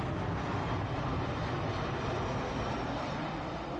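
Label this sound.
airplane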